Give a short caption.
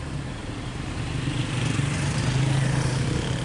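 Street traffic.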